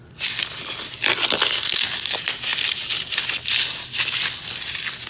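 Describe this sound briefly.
Dry floral foam coated in baby powder and gym chalk being crushed and crumbled between the fingers: a dense, crisp crunching crackle that comes in waves with short pauses.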